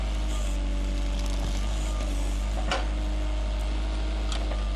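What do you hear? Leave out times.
JCB Sitemaster backhoe loader's diesel engine running steadily while the backhoe digs, with scattered sharp knocks and cracks from the bucket working soil and roots.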